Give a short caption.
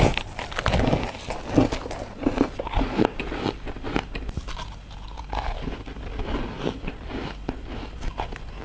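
Biting and crunching of crumbly frozen ice and freezer frost, close to a lapel microphone.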